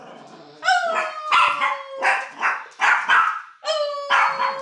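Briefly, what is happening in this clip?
A woman imitating a dog's howl, three long drawn-out calls that slide slightly down in pitch, to set a small dog off. The dog answers with excited barks and yips between and over them.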